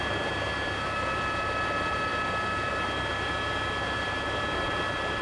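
Steady noise of a news helicopter in flight: an even hiss with several steady high tones above it.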